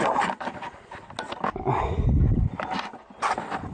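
Scuffling and rubbing on the camera microphone from a fall into mud, with a sharp click about one and a half seconds in and a low rumble about two seconds in.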